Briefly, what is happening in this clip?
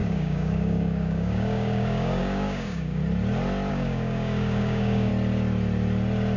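Side-by-side UTV engine revving in repeated rising and falling surges as the machine crawls up a rock ledge.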